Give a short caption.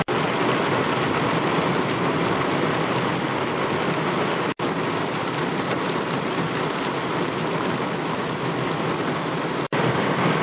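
Heavy rain pouring down steadily in a dense, even hiss, broken by four very brief dropouts.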